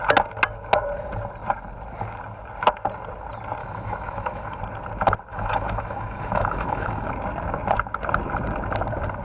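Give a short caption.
Mountain bike running over a rough dirt forest trail, heard through the rider's action camera: a steady rumble of tyres and drivetrain with frequent sharp rattles and knocks from bumps, roots and the camera mount.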